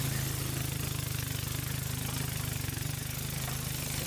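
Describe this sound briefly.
River boat's engine running with a steady, even low hum, under a broad rushing hiss.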